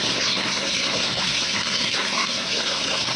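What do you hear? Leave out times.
Water trickling and splashing steadily into a garden pond from a small inflow.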